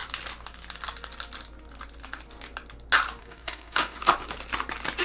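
Foil wrapper of a Topps 2019 Series 1 baseball card pack being torn open and crinkled by hand, a dense crackling with a few sharper, louder crackles past the middle.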